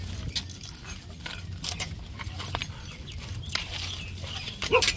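Clicking and jingling of a dog's leash and collar hardware, with a short high whine from a dog about five seconds in.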